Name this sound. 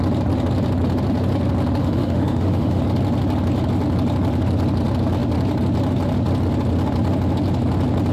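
car engine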